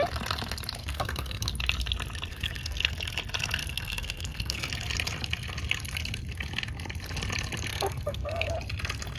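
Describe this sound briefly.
Ducks dabbling and feeding in a tub of water with chopped greens: a rapid, irregular wet clicking, slurping and dripping as their bills sieve the water.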